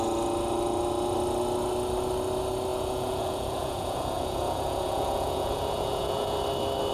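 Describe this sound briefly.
Electric T-Rex 450 RC helicopter (Scorpion 2221 brushless motor) spooling up its main rotor on the ground.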